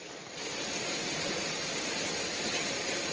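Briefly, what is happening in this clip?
A steady rushing noise.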